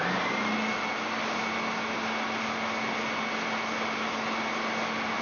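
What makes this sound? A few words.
leaf blower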